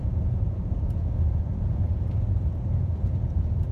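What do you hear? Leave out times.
Airliner cabin noise during the takeoff roll at full thrust: a loud, steady low rumble of the jet engines and the wheels on the runway as the plane nears lift-off speed.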